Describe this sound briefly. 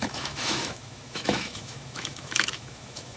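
Scattered light clicks and taps with brief rustling as craft supplies are handled and plastic paste jars are closed.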